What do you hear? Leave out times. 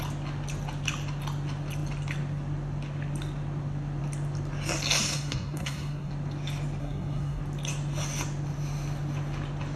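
Close-up eating sounds of a whole braised octopus being bitten and chewed: many short wet smacks and clicks.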